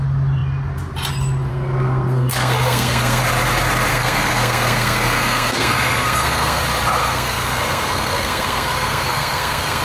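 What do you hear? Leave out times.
A thump.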